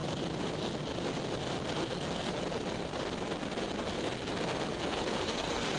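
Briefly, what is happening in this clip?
Steady wind noise rushing over the microphone of a motorcycle-mounted camera at highway speed, with the motorcycle's engine droning underneath.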